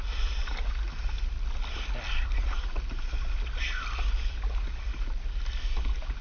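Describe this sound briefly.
Kayak paddle strokes.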